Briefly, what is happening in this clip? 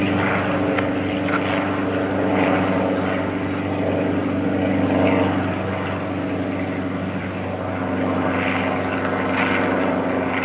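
Small helicopter flying low overhead.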